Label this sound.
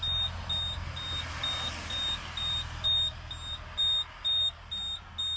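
warning beeper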